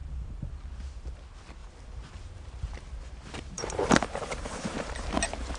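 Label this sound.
footsteps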